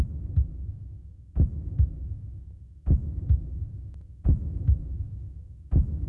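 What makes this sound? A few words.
thumping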